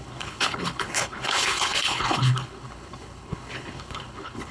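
Rustling and crinkling of a Big League Chew shredded-gum pouch as the last of the gum is pulled out by hand: a run of rustles lasting about two seconds.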